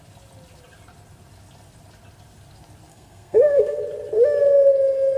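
Puter pelung dove (Streptopelia risoria) cooing. After a quiet start, about three and a half seconds in it gives a short note, then one long, loud coo of about two seconds that sinks slightly in pitch.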